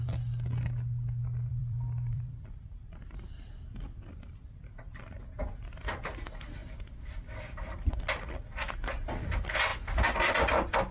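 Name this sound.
dog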